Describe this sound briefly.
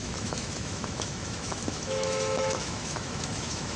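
Steady hiss of rain falling on a wet road.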